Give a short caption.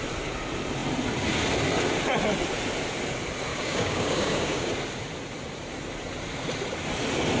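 Sea surf washing onto a sandy beach.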